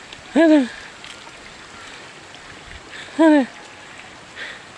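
A man's short voiced exhalations, out of breath from climbing a steep path: two brief huffs rising and falling in pitch, one near the start and one past the middle, over a steady background hiss.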